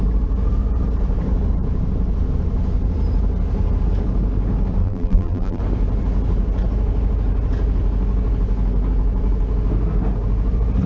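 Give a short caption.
Big motorcycle's engine running at low speed with a steady low rumble as the bike rides slowly along and up a steel loading ramp.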